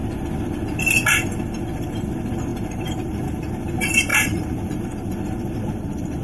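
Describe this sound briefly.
Tractor and mounted reaper cutting wheat.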